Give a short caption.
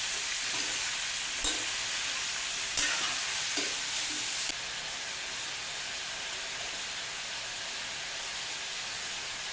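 A knife cutting raw papaya on a wooden chopping board, with a few sharp taps of the blade.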